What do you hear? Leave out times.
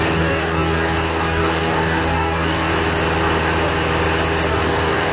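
Single-engine light airplane's piston engine and propeller running steadily in cruise flight. It is a loud, even drone with a rushing hiss of air and no change in pitch.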